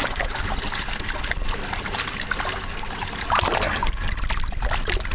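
Water sloshing and splashing in a large aluminium pot as raw chicken pieces are washed and squeezed by hand, with water dripping and trickling. The splashing is steady throughout.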